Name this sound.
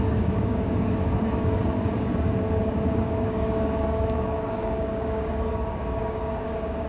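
ship engine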